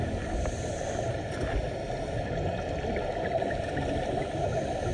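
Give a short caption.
Underwater sound through a GoPro's housing: a dense, muffled low rumble with bubbling from divers' exhaust bubbles.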